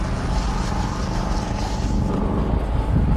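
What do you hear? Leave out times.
Steady street noise of traffic on a wet city road, a continuous low rumble.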